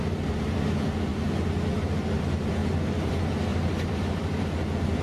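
Cabin noise of a 1989 Mercedes-Benz O407 bus under way: its rear-mounted six-cylinder diesel running steadily, with road and body noise.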